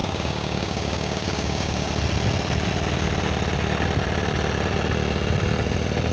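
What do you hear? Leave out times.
Small O.S. FS-26S four-stroke glow engine of a 1/12-scale live diesel locomotive running steadily with a rapid, even firing beat, growing louder as the loco comes close.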